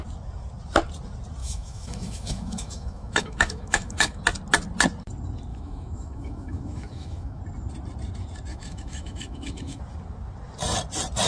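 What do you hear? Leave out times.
Small hatchet chopping a split wooden spoon blank against a stump.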